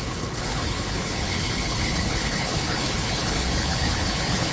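Whole fish deep-frying in a large karahi of hot oil: steady sizzling and bubbling over a constant low rumble.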